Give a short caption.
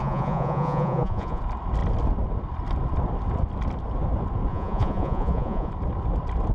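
Steady rush of wind on a moving bicycle's camera microphone, mixed with freeway traffic noise from the lanes alongside.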